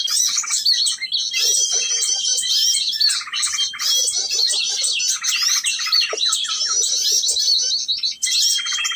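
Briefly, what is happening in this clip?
Dense, continuous chirping and twittering of small birds, many short calls overlapping.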